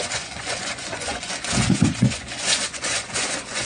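Parchment paper and foil rustling and crinkling as a metal baking pan is handled over a meatloaf on parchment, with three dull thumps in quick succession about halfway through.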